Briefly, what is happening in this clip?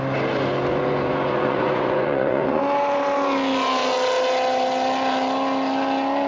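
Track-day cars passing at speed, engines running hard, in three waves that swell and fade, with the engine pitch dropping as the cars go by.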